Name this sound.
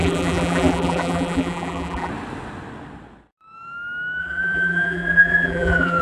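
fire engine siren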